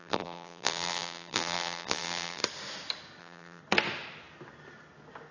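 Hammer blows on a steel pin used as a drift on a domed Welsh plug in a tractor levelling box: about seven sharp metallic strikes, roughly half a second apart, each with a short ringing tail, stopping about four seconds in. The blows flatten the domed plug so that it spreads and seals in its bore.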